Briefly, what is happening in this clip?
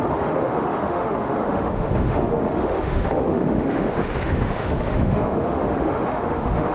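Wind rushing over the camera microphone of a skier going downhill at speed: a loud, steady roar.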